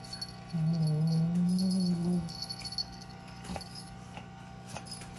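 A cat growling: one low, drawn-out 'uuu-uun' growl of under two seconds, starting about half a second in, rising a little in pitch and then falling. It is a possessive growl over the teaser toy it holds in its mouth.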